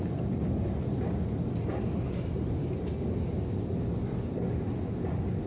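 Steady low rumble of a running subway-station escalator and the air moving through its shaft, with a few faint clicks in the middle.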